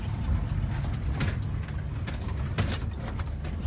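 Truck engine running with a steady low rumble, heard from inside the cab while driving slowly, with two short sharp noises about a second and a half and three seconds in.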